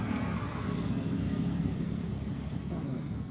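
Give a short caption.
Road traffic: vehicles passing on the road.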